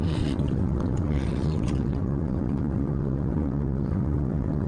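Person eating ramen noodles with a fork: a few faint slurps and mouth sounds in the first two seconds, over a steady low background rumble.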